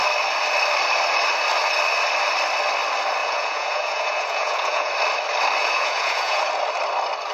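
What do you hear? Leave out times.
Quad bike riding over a rough track: a steady rattling, scraping noise with no clear engine note.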